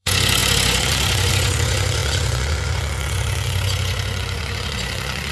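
Diesel engine of a Powertrac tractor running steadily under load as it pulls a disc harrow through a field, with a strong low hum. It starts abruptly about a third of half a second in and eases off slightly in level toward the end.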